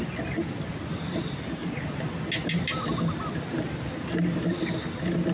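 Heron chicks calling at the nest: short, sharp ticking calls and brief chirps, with a quick run of three about two and a half seconds in and a louder call near the end, as an adult lands on the nest.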